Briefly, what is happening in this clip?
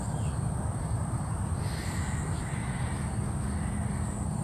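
Crows cawing a few times.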